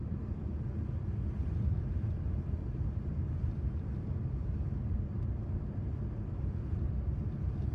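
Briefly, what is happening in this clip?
Car cabin noise while driving: a steady low engine and tyre drone with road noise.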